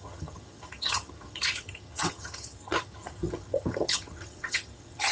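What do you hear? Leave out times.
Close-miked chewing and eating of dal and rice by hand: many irregular wet mouth clicks and smacks, with the soft squish of fingers mixing rice and dal on a steel plate.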